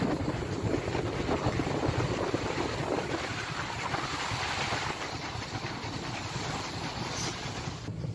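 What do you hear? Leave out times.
Metre-gauge Haine-Saint-Pierre steam locomotive running along the line, heard from its cab: a steady running rumble with steam hiss and wheels on the rails.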